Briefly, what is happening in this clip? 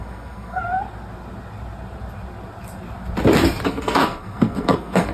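Kitten giving one brief meow.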